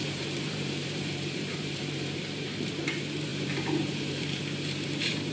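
A thin blin (crêpe) frying on its second side in a crêpe pan gives a low, steady sizzle. A couple of faint ticks come later as a knife touches the pan.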